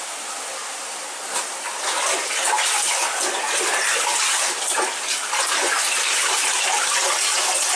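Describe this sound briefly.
Tap running into a bathroom washbasin.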